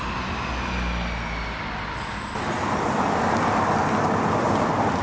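Outdoor city ambience with road traffic running steadily. About two and a half seconds in, the background changes abruptly to a louder, hissier noise.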